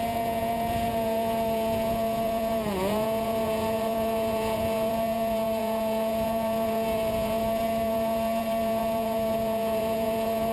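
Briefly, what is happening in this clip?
Multiplex EasyStar RC plane's electric motor and pusher propeller whining at a steady pitch in flight, heard close up from a camera mounted on the fuselage, with wind buffeting the microphone.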